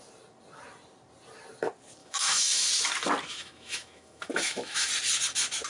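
Sheets of old paper being handled by gloved hands, rustling and sliding against each other and over a grooved scoring board. A light click comes about two seconds in, then a louder rustling sweep that fades and returns as shorter scrapes.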